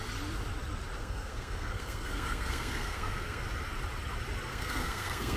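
Lakeshore ambience: small waves washing onto a sandy beach under steady wind rumble on the microphone, the rumble growing stronger near the end.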